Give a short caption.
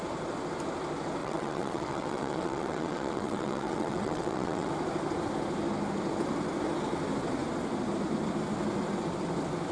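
Fire engines' diesel engines running.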